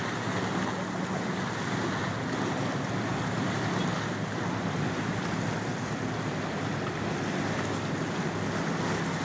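A passing motor yacht's engines humming steadily under a loud rush of waves and wind. The sound cuts off suddenly near the end.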